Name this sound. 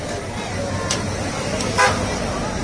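car horn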